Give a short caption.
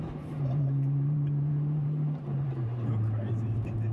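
Car engine revving up, its pitch climbing with a few sudden drops like gear changes.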